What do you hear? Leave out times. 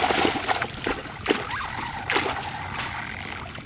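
Shallow water splashing and sloshing as a cast net is hauled in and lifted out, with water trickling from the mesh. The splashing comes in several separate bursts.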